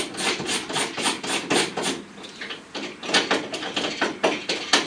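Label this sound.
ratchet wrench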